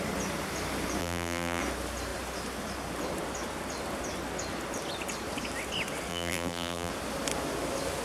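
Outdoor woodland ambience: a steady hiss with a bird repeating a short high call two or three times a second, a few lower chirps about midway, and a couple of faint clicks.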